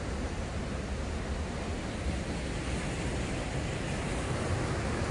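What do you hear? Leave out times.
Whitewater waterfall and rapids rushing over rock: a loud, steady rush of water.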